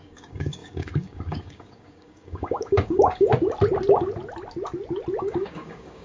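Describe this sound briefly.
Glass beer bottles dunked and turned in a plastic tub of sterilising solution: water sloshing, with knocks and clinks of glass against the tub.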